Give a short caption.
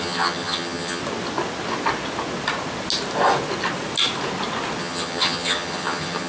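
Close-miked eating sounds: chewing and wet mouth clicks, with scattered irregular clicks and a few louder sharp ones.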